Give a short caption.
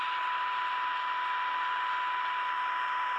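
A transistor radio's speaker plays a steady single test tone over loud hiss. The tone is the amplitude-modulated 455 kHz signal from a signal generator, demodulated by the Zenith Royal 51's circuitry while its IF transformers are being aligned.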